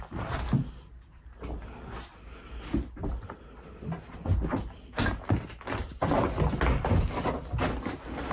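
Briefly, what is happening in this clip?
A person moving about and handling things in a cramped, cluttered room: irregular knocks, bumps and rustles.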